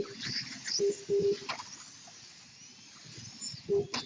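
1/32 scale slot cars running laps, their electric motors giving a high whine that rises and falls in pitch as they speed up and brake through the turns. Short beeps about five times from the lap-timing system as cars cross the line.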